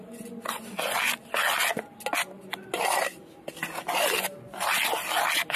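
Metal spoon stirring dry rice flour and spices in a metal bowl: repeated gritty scraping strokes against the bowl's side and bottom, with a few sharp clinks of the spoon on the metal.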